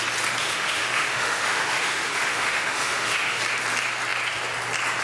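Congregation applauding: steady clapping from many hands.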